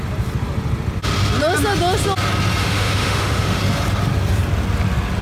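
Petrol dispenser running as fuel is pumped through the nozzle into a scooter's tank, a steady hiss with a thin whine that comes on sharply about a second in, over a low rumble of engines.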